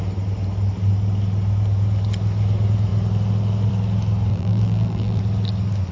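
A motor vehicle's engine running with a steady low hum that drops away near the end. A single sharp click sounds about two seconds in.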